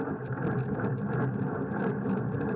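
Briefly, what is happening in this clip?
Steady rushing of wind and road noise from a bicycle ridden fast on asphalt, with frequent small rattles and clicks.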